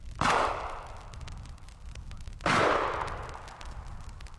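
Two gunshots about two seconds apart, each a sharp crack followed by a long echoing tail that fades away.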